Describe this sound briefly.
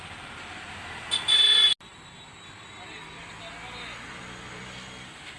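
Steady outdoor background noise with a low rumble like distant traffic and faint voices.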